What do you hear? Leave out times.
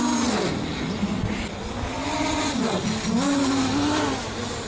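High-revving motors whining.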